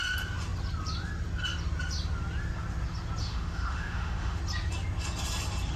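Birds chirping and warbling faintly in the background, a few short wavy calls and quick high chirps, over a steady low rumble.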